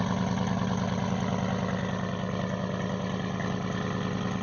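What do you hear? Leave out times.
Chevy Silverado 5.3L V8 idling steadily, heard right at the tailpipe through Kooks long-tube headers and a Jones JT3030 turbine muffler.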